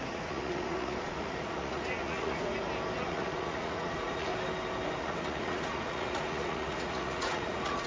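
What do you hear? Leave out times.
A large vehicle's engine idling steadily.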